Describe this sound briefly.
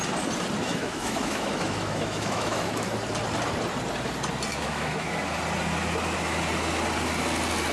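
Narrow-gauge diesel train, an Mk48 locomotive hauling open wagons.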